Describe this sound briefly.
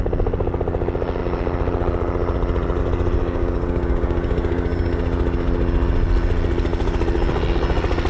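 Robinson R66 helicopter's main rotor beating steadily with its turboshaft engine running as it flies in low and hovers.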